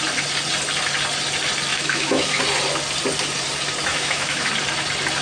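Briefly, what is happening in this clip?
Chicken pakoras deep-frying in hot oil, a steady crackling sizzle.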